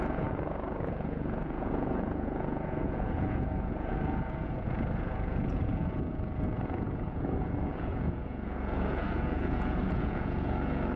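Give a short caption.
Dauphin-type helicopter with a shrouded fenestron tail rotor hovering low, its rotors and turbine engines running steadily.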